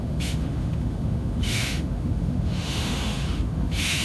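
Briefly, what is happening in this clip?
Felt-tip pen drawing short strokes on paper alongside a steel ruler.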